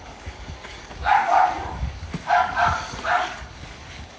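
A dog barking several times in quick groups, starting about a second in, over dull thuds of feet bouncing on a trampoline.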